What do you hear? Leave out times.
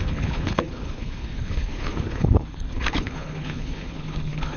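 Mountain bike riding fast down a dirt trail: wind buffeting the microphone over the rumble of the tyres and the bike's rattles and clicks.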